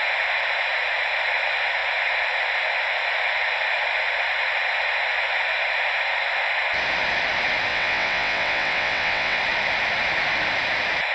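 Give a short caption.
Steady television-static hiss.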